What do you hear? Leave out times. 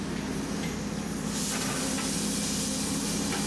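Komatsu excavator's diesel engine running steadily at the demolition site.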